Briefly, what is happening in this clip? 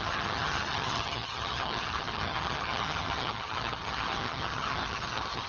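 Marinated chicken pieces sizzling steadily as they sear in hot oil in a pan.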